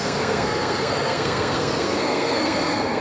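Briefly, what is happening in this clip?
A 500,000 BTU gas torch blasting at full output, a loud, steady rush as its flame melts a Zamak-3 zinc alloy padlock.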